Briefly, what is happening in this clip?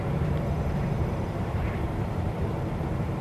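Volvo B7R coach's six-cylinder diesel engine running steadily under way, heard from inside the passenger cabin together with road noise and a few light clicks.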